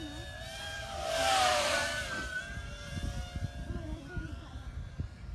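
Racing quadcopter's motors and propellers whining as it flies past close by. The sound is loudest about one and a half seconds in, and the pitch drops as it moves away.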